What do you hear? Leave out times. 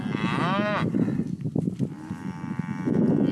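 Cattle mooing.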